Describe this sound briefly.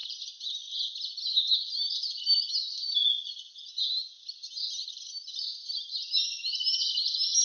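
Several small songbirds calling and singing at once: a continuous, overlapping chorus of high chirps, twitters and fast trills, with nothing low-pitched underneath.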